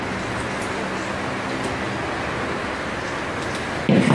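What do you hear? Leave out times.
Stainless steel mixing bowls and utensils briefly clattering and knocking as whipped cream is portioned out.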